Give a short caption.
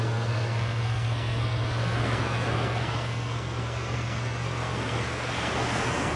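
Surf washing onto a beach with wind on the microphone: an even hiss with a steady low hum underneath.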